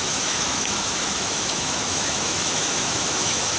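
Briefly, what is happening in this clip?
Outdoor ambience: a steady high hiss, with faint short bird chirps here and there and a couple of light clicks.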